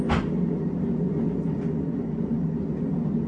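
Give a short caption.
Diesel railcar's underfloor engine running steadily, heard from inside the car by the driver's cab.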